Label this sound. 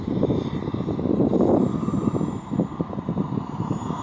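model jet turbine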